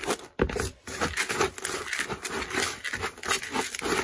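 A hand stirring gritty potting mix of gardening soil and coarse grit in a plastic basin, with an unbroken scratchy rustle and crunch of soil and grit.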